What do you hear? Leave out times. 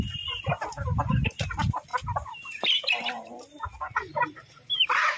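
A flock of Aseel game chickens clucking and calling as they crowd and jump up to be hand-fed.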